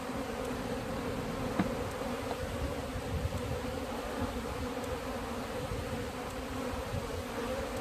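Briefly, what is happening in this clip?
Honeybees buzzing in a steady hum as they fly around an opened hive.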